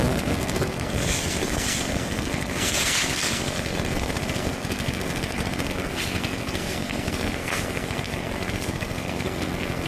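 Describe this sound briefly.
Chainsaw idling steadily.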